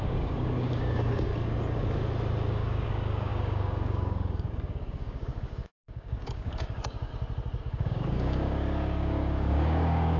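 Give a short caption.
Motorbike engine running under wind noise on the microphone while riding.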